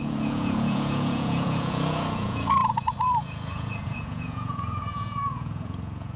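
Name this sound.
zebra dove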